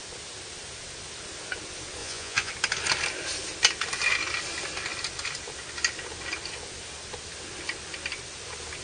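Light clicks and rattles of a toy dump truck being handled: its tipping bed lowered and the truck pushed across a hard floor. The clicks come in an irregular cluster from about one and a half seconds in to about six and a half seconds in, with near silence on either side.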